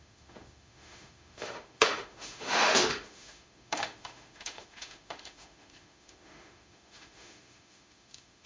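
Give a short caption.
Precision screwdriver and hands at work on the plastic underside of a ThinkPad X230T: scattered clicks, taps and knocks as screws are driven in during reassembly.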